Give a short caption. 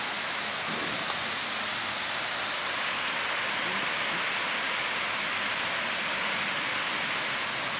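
Steady rain falling on a paved parking lot and puddles.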